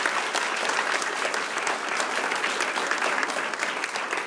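Applause from a group of a few dozen people: many hands clapping steadily together.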